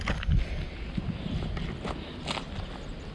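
Footsteps on a gravel path and dry grass, about two a second, with the loudest steps at the start and about half a second in.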